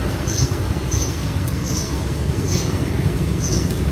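Short high-pitched chirps repeating about once a second over a steady low background hiss.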